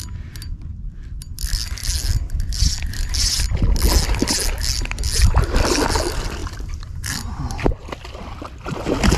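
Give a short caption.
Spinning reel cranked in quick, repeated turns while a hooked fish splashes at the surface.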